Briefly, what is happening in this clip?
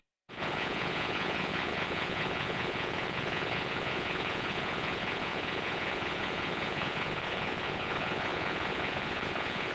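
New Holland TT4.90 tractor's diesel engine running.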